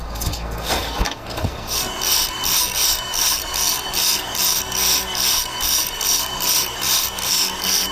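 Magnum electric downrigger motor running, a steady whine with an even pulsing about two and a half times a second as the cable spool turns. It winds down and stops near the end. A boat engine hums underneath, with a single knock about a second in.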